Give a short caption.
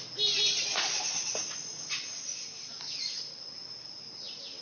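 Steady high-pitched insect drone.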